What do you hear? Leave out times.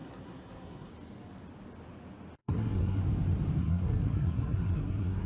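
Automatic car wash running, heard from inside the van's cabin: a steady, even hiss.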